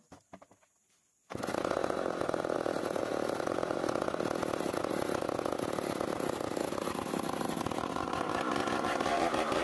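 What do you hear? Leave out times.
Old Stihl two-stroke chainsaw ripping lengthwise through a squared ulin (Borneo ironwood) beam.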